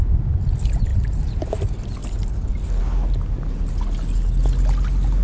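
A small hooked fish splashing at the surface in shallow water at the bank, with light water sounds over a steady low rumble.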